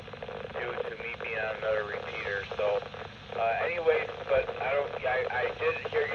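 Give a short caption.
Another amateur radio operator's voice heard through a TYT TH-8600 transceiver's speaker, coming in over a repeater as thin, band-limited FM radio audio.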